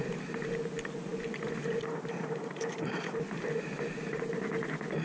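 Small scattered clicks and taps of a freshly caught sea bream being handled and unhooked by hand, over a faint steady hum.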